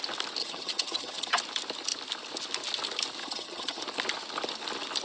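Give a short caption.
Wood logs burning in a fireplace, crackling with frequent irregular sharp pops over a steady soft hiss.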